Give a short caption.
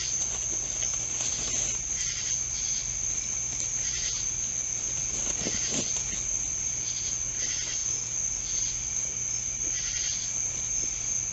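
Night chorus of crickets trilling steadily in a high, unbroken band.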